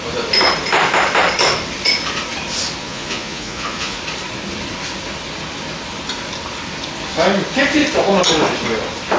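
Eating utensils clinking and tapping against small ceramic side-dish bowls as food is picked up: a quick run of sharp clicks in the first two seconds, then another clatter near the end.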